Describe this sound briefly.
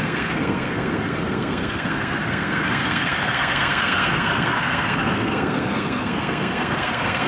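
Narrow-gauge steam train, the Climax geared locomotive with NA-class 8A, working up a grade.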